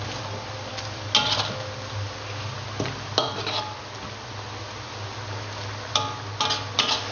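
Metal spatula scraping and clinking against a metal wok as a simmering taro stew is stirred. The strokes are scattered at first and come in a quick run of scrapes over the last couple of seconds, over a steady low hum.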